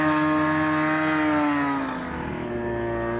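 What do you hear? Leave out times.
Snowmobile engine running under way, its pitch rising and falling a little with the throttle.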